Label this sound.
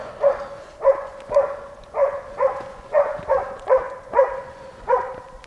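dog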